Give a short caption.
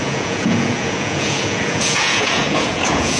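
Sliding-table high-frequency plastic welding machine at work: a steady machine hum.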